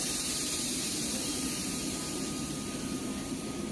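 Steady loud hiss of compressed air venting from a train, over the low rumble of the passing freight train, easing slightly in the second half.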